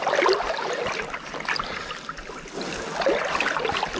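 Shallow seawater sloshing and splashing around someone wading through it, with a louder swish about half a second in and another a little after three seconds.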